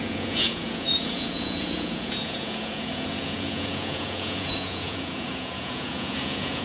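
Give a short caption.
Loaded tronton dump truck rolling slowly down a steep wet grade: a low engine rumble with thin, high brake squeals a few times and two short hisses.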